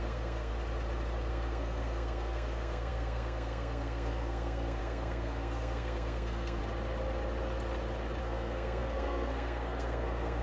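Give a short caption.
Bobcat skid-steer loader's engine running steadily as the machine drives down the ramps off a flatbed trailer.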